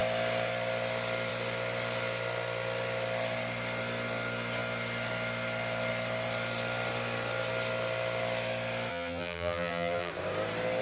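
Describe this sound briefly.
Small two-stroke engines of handheld landscaping power tools, a hedge trimmer and a backpack leaf blower, running near full throttle. Several times the engine pitch drops as the throttle is let off and climbs back up.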